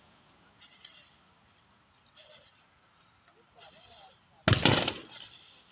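A single sudden loud bang from a burning bus about two-thirds of the way in, dying away over about a second. Faint voices of onlookers are heard between the bangs.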